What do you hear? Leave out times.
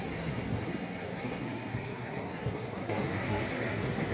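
Indian Ocean surf breaking on a rocky reef and beach, a continuous wash of waves with wind on the microphone.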